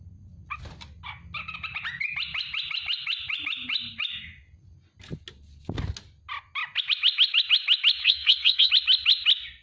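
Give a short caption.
Olive-winged bulbul singing.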